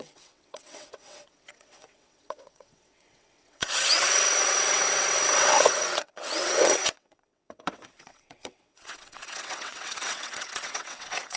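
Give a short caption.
Power drill drilling into a plastic bucket in two runs.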